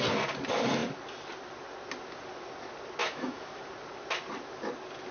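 Handling noise as a bench multimeter is slid into place on a wooden bench, then a few faint, separate clicks as metal test-probe tips are touched to the solder pads of a small transformer circuit board.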